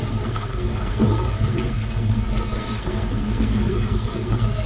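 Water rushing and splashing along the hull of a J-35 sailboat under sail, over a steady low rumble of wind.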